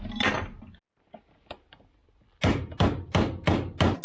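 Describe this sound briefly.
Hammer blows on a cold chisel driven between two spot-welded 1.5 mm steel angles clamped in a vise, forcing the spot welds apart to test their strength.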